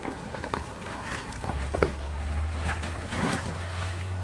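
Light water splashes and small knocks from a bass boat as a freshly caught spotted bass is handled, with a low steady hum coming on about one and a half seconds in.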